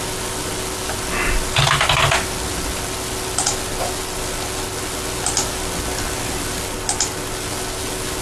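Computer keyboard typing: a quick run of keystrokes about one and a half seconds in, then a few single clicks spaced a couple of seconds apart, over a faint steady hum.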